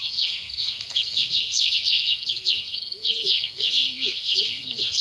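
Many small songbirds chirping and twittering in a dense, high chorus. From about halfway through, a dove's low cooing calls come in underneath.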